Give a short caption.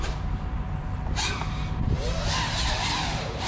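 FPV freestyle quadcopter's brushless motors and propellers whining, the pitch sweeping up and down over and over as the throttle is worked.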